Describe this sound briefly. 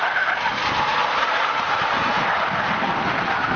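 Car drifting at speed.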